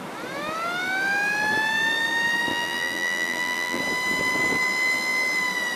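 A single loud, high horn tone that slides up in pitch over about a second, then holds steady and sags slightly near the end.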